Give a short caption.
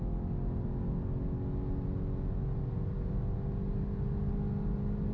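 A 2022 Volkswagen Golf GTI (Mk8) turbocharged 2.0-litre four-cylinder at full throttle, heard from inside the cabin.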